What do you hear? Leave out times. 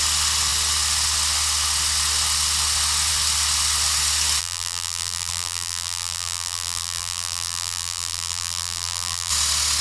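A homemade cluster of three small brushed DC motors spinning a propeller shaft, whirring steadily at constant speed, with a low hum under the hiss of the motors and the propeller.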